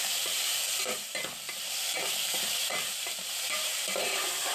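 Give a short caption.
Chicken pieces sizzling in hot oil in a metal pot as they are sautéed to brown, with a metal spatula scraping and clicking against the pot as it stirs.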